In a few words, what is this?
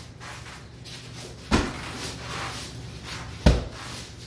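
punching bag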